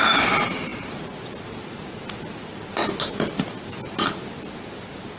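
Soft mouth clicks and lip smacks while pausing to think: a quick run of four about two and a half seconds in and one more a second later, over quiet room tone.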